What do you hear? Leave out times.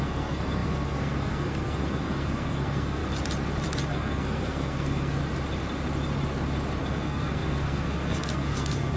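A slow line of police vehicles driving past: steady engine and tyre noise over a low rumble, with a low hum that comes and goes.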